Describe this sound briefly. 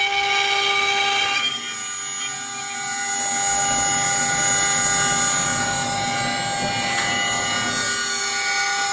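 CNC router spindle running with a steady high whine while it cuts a white board.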